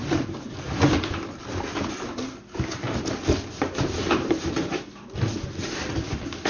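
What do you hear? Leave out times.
Plastic packaging being handled: irregular crinkling and rustling with scattered light knocks.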